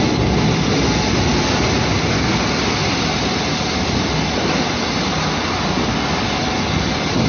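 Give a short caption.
Steady low rumble of construction-site background noise.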